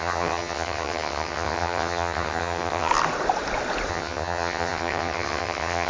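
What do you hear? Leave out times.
River water flowing and gurgling steadily, with a few brief knocks or splashes scattered through it.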